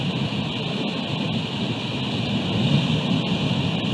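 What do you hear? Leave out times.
Steady wind, rain and ocean-surf noise on an exposed outdoor camera microphone: a low rumble with a hiss above it, and a few faint ticks scattered through.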